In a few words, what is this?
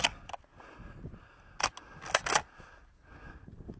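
shotgun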